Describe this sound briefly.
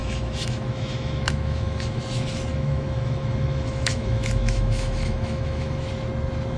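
Thin plastic opening card scraping and clicking against the edge of a Google Pixel 3's glass back, a scatter of small clicks and scrapes over a steady faint hum.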